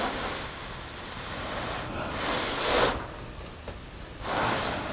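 A person breathing out through the nose three times, about two seconds apart, over a low steady hum.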